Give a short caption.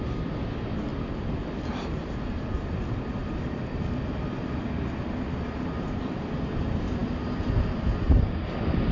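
Steady low rumble of city street ambience.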